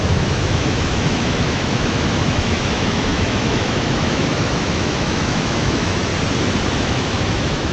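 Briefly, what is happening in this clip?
Steady rushing of a mountain river and waterfall, an even wash of water noise without a break.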